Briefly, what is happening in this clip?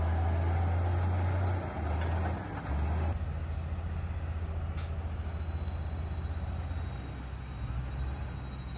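Heavy diesel engines of earthmoving machinery, a bulldozer and dump trucks, running hard with a deep, steady drone that dips and swells several times.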